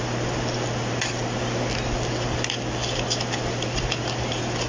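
Small kraft-cardboard perfume sample card being handled and opened by hand: faint scattered clicks and scrapes, the sharpest about a second in, over a steady low hum.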